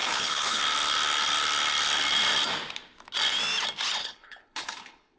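Cordless Hercules brushless impact driver spinning a backwards lug nut down a wheel stud, drawing the stud into a trailer wheel hub. It makes one long run of about two and a half seconds, then a shorter run about a second later, and a brief burst near the end.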